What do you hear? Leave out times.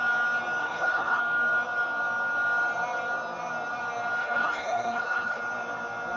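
A long, steady, high-pitched tone held without a break through the hall's microphone and loudspeakers, with faint voices beneath it.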